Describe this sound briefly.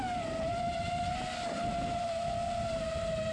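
FPV racing quadcopter's brushless motors and propellers whining, heard from the onboard camera, the pitch rising and falling with every throttle change, over a low rush of air on the microphone.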